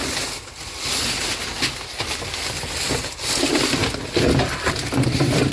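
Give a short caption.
Thin plastic shopping bags rustling and crinkling while things inside them are rummaged through and handled, with scattered light clicks and knocks.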